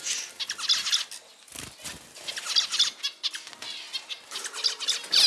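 Zebra finches chirping and singing in quick bursts of high, nasal notes, with a brief low flutter about one and a half seconds in.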